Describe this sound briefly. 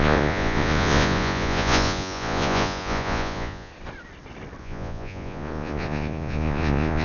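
Airflow rushing over the microphone of a camera mounted on a light thermal glider in flight. It swells and fades with the buffeting.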